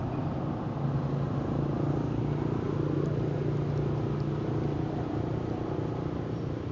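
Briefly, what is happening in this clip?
A motor vehicle engine running steadily.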